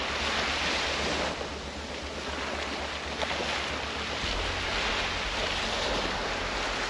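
Small surf breaking and washing up on a sand beach, a steady wash of water, with wind rumbling on the microphone.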